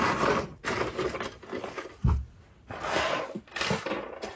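Rustling and crinkling of wrapping being handled, in several short bursts, with one sharp thump about two seconds in.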